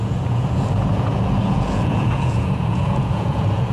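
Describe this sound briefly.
Steady low drone of a vehicle's engine and road noise, heard from inside the cabin while driving slowly in city traffic.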